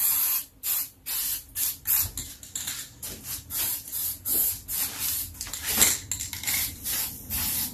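Aerosol can of lacquer spraying in short, quick bursts, two or three a second at first and more spaced later, as a final coat of lacquer goes onto a wooden chair spindle.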